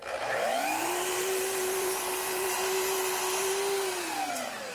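Festool Kapex sliding compound miter saw motor spinning up with a rising whine, running at a steady pitch as the blade cuts through a wooden piece, then spinning down with a falling pitch about four seconds in.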